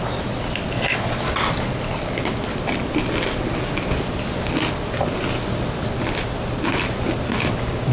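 A person eating close to the microphone: chewing and biting, with scattered short crunches and clicks, over a steady low hum.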